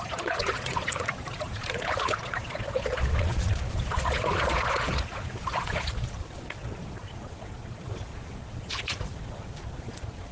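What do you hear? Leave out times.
Shallow river water splashing and sloshing in uneven bursts over a faint steady trickle.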